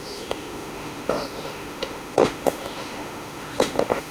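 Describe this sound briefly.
A few sharp taps and clicks of multimeter probe tips against a washing machine control circuit board.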